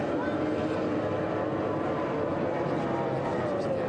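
F2 racing powerboat outboard engine running flat out, a loud steady whine whose pitch dips slightly near the end.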